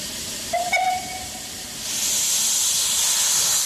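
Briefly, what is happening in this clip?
Saxon IV K narrow-gauge steam locomotive standing and hissing steadily.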